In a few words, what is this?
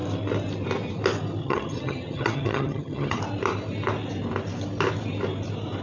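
plate handling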